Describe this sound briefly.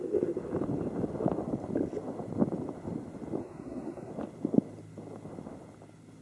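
Mazama pocket gopher moving through its burrow close to the microphone, with scraping, crunching and rustling of soil and roots. The sound comes in two stretches.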